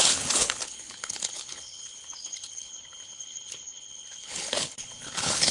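Dry leaf litter rustling and crackling as hands and a knife dig through it to lift red Russula mushrooms from the forest floor. It comes in two bursts, one at the start and one near the end, with light crackles between.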